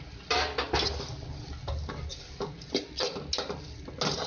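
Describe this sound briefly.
Spoons stirring and scraping soft cooked chana dal in a metal pot.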